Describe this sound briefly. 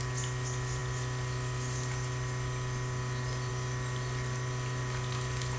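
A machine running with a steady low hum and several steady higher tones.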